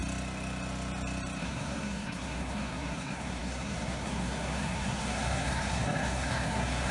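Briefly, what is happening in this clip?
Predator 4000 generator's 212cc single-cylinder engine.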